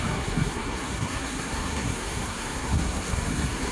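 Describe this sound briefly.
Ultrasonic cleaning tank running: a steady hiss with faint steady tones in it, under irregular low rumbles.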